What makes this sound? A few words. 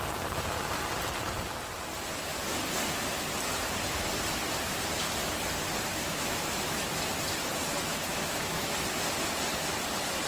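rain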